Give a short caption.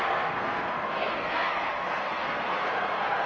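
Stadium crowd noise at a football game.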